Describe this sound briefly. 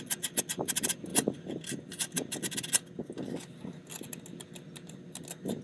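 Rapid clicks, taps and light scrapes of small hard objects being handled, coming in bursts with rattling runs, over a faint steady hum.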